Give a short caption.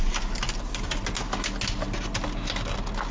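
Cardboard packaging being peeled open and a clear plastic blister tray handled and flexed, giving irregular crinkles, clicks and scrapes.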